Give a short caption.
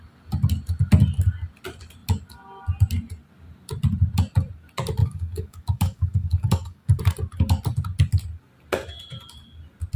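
Typing on a computer keyboard: rapid key clicks in short bursts with brief pauses between them.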